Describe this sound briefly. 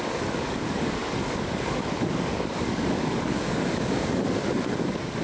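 Ocean surf breaking and washing over a stony shore, a continuous rushing wash that slowly swells and eases, with wind buffeting the microphone.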